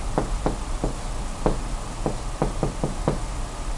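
Dry-erase marker on a whiteboard, writing: a string of about a dozen faint, quick taps and short strokes at an uneven pace as the marker is set down and lifted.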